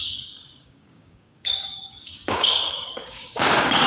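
Badminton doubles rally: sharp knocks of rackets hitting the shuttlecock and short high squeaks of shoes on the court floor, echoing in a large hall, with the loudest hit a little before the end.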